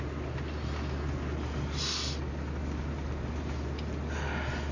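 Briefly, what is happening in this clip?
Steady low drone of a car running, heard from inside the cabin, with four short sniffs.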